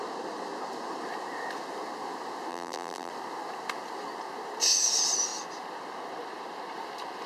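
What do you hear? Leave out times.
Steady wash of low surf and water across a shallow beach.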